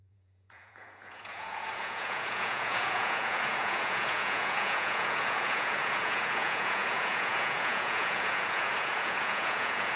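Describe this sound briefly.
Concert hall audience applauding.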